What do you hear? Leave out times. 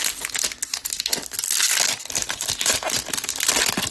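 A foil-lined Topps trading card pack wrapper crinkling and tearing as it is ripped open by hand, in uneven bursts of crackle.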